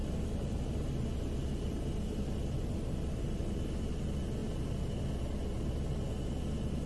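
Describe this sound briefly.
Helicopter engine and rotor noise heard from inside the cabin: a loud, steady drone with a strong low rumble.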